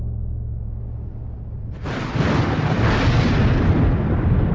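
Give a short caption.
A low steady drone.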